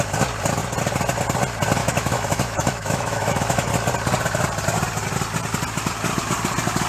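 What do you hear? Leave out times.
Oil-injected three-cylinder 90 hp two-stroke outboard motor running steadily at idle on a garden-hose flush muff, warming up just after its first cold start of the season.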